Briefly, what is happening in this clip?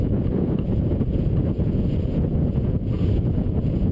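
Strong wind blasting the microphone as a steady low rumble, over water rushing past the hull of a sailboat heeled hard under sail.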